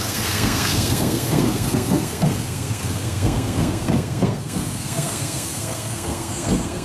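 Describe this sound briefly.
Hanshin electric train cars running close past with their wheels knocking over rail joints in quick runs.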